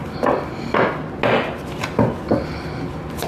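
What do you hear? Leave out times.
A tarot deck shuffled by hand.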